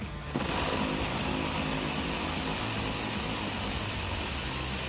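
Cordless power tool with a 10 mm socket spinning a bolt out of the inside of a truck's wheel well: a steady motor whir that starts about half a second in.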